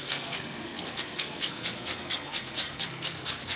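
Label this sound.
grater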